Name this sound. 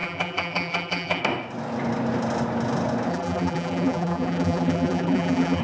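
hammer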